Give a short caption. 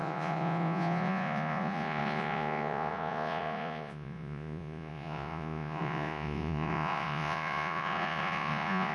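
Small front-wheel-drive rally cars on a gravel stage, one after another, among them a Honda Civic and a Ford Ka. Their engines rev hard through the gears.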